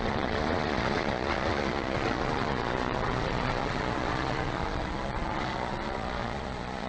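Helicopter flying overhead, its engine and rotor sound fading steadily as it moves away; the sound cuts off abruptly near the end.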